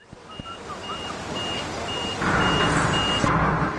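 Backup alarm on construction machinery, beeping steadily about twice a second at one pitch. Heavy machinery starts running louder about halfway in.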